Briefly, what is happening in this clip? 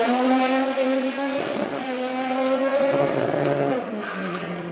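Small hatchback race car's engine revving hard, its pitch climbing and dropping again and again through tight slalom turns and gear changes, with tyre squeal in the corners.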